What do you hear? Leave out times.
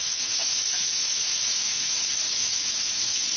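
Bitter melon slices and SPAM cubes sizzling steadily as they stir-fry in a hot pan, with chopsticks stirring through them now and then.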